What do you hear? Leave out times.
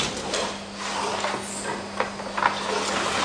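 Rustling of practice uniforms, soft steps on the mats and the slide and knock of katanas being drawn from and returned to their scabbards.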